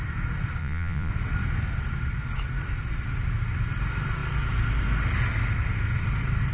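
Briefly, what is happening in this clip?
Low, steady rumble of a motorcycle ridden slowly through city traffic, picked up by a helmet-mounted camera.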